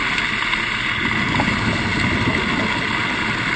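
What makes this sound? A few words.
scuba bubbles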